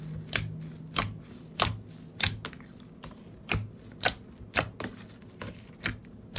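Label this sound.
slime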